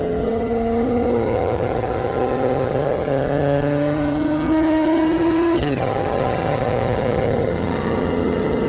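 Supercharged inline-four of a Kawasaki Ninja H2 with an aftermarket Brock's Performance exhaust, heard from the rider's seat: the engine note climbs steadily under throttle for about six seconds, then the throttle is rolled off and the note falls away slowly as the bike slows.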